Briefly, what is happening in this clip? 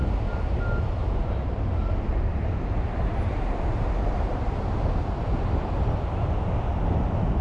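City street traffic heard from a car driving along.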